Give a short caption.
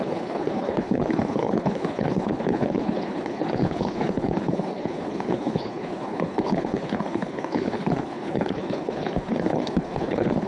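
Hurricane-force wind and driving rain, with many sharp, irregular crackles as gusts and rain batter the microphone.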